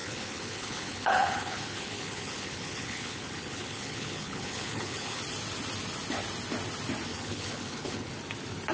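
Grated carrots and milk sizzling in a hot frying pan while a wooden spatula stirs them. There is one sharp knock about a second in and a smaller one near the end.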